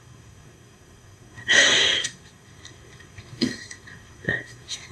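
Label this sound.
books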